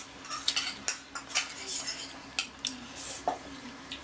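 Metal fork clinking and scraping against a glass bowl of instant noodles: a string of short, sharp clicks at irregular intervals.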